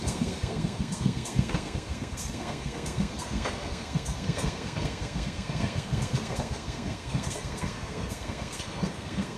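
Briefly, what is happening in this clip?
Indian express passenger train running at speed, heard from an open coach doorway: a steady rumble with irregular clatter of wheels over rail joints.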